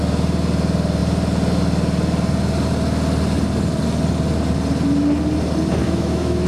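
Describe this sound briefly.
Konan Railway Owani Line electric train pulling away and picking up speed: a steady low hum.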